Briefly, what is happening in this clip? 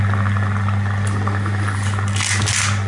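Electrode water heater humming steadily at a low pitch as mains current passes straight through the salted water it is immersed in, with the power rising as salt lowers the water's resistance. A few short rattles come as salt is shaken into the jar.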